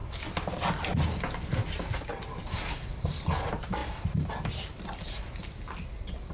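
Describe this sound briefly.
Two German shorthaired pointers, an adult and a puppy, play-fighting: scuffling and tussling with dog vocalisations and irregular sharp thumps.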